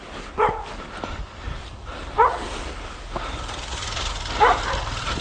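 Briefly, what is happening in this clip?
A dog barking.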